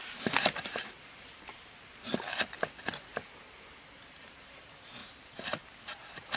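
Large knife slicing a lime on a wooden chopping board, the blade knocking sharply on the wood in three short clusters of chops.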